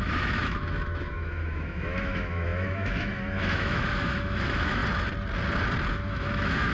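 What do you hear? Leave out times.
Mercury 2.0 V6 135 two-stroke outboard running at high speed on a sport boat, mixed with heavy wind and water rush.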